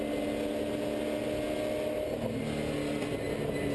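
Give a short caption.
Super Late Model race car's V8 engine heard from inside the cockpit at racing speed.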